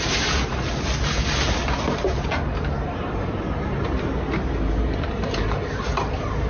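Rustling and handling of gift packaging: plastic bubble wrap and paperboard product boxes being pulled out and opened, with a few sharp taps, about two seconds in and again near the end.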